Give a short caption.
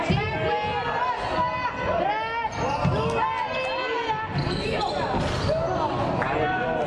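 Basketball being dribbled on a wooden gym floor during play, with many short sneaker squeaks and players' shouts, echoing in the hall.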